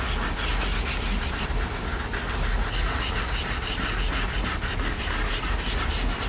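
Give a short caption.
Chalk pastels scratching and rubbing on drawing paper in a run of short, irregular strokes, over a low steady hum.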